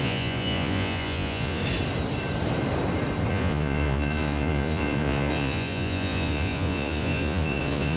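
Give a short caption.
Freight train of autorack cars rolling past on steel rails, a steady rumble of wheels and car bodies, with high-pitched wheel squeal that comes and goes throughout.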